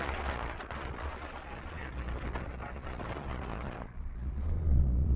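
Low rumble and wind noise from a moving vehicle, with a sudden change about three and a half seconds in to a duller, bass-heavy rumble that grows louder near the end.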